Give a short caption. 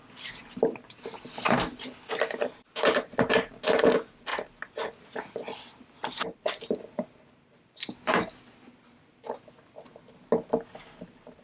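Maytag Multi-Motor carburetor being assembled by hand: irregular clicks and clinks of brass fittings and a brass needle valve against the metal carburetor body.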